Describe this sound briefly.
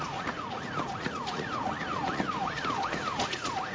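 Police van siren on a fast yelp.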